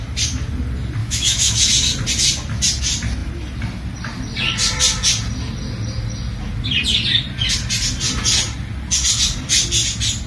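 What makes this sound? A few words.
budgie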